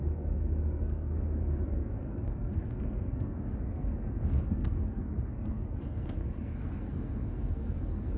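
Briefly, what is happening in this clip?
Steady low rumble of a car driving, heard from inside the car: tyre and engine noise.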